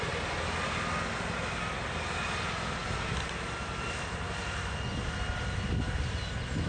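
Diesel engine of an airport crash tender running steadily as the big truck drives slowly past, with a faint high whine over the low rumble. Near the end it grows louder, with wind gusting on the microphone.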